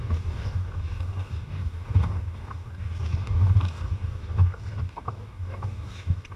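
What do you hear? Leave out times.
Choppy water slapping and splashing against a kayak's hull under way, over a steady low rumble. A few sharp knocks stand out where waves hit the hull.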